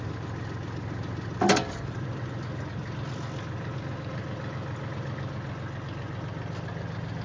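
Diesel engine of a Kubota compact tractor with a BT900 backhoe running steadily at idle. About one and a half seconds in, one sharp knock as the backhoe bucket strikes the wood in the concrete vault.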